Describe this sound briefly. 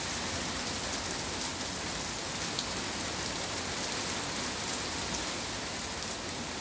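Heavy rain pouring onto a paved yard and garden plants, a steady dense hiss of drops splashing on standing water.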